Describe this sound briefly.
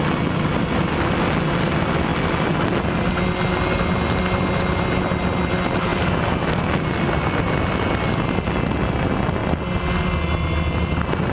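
A multirotor drone's electric motors and propellers whirring loudly and steadily, their pitch shifting up and down as the craft manoeuvres.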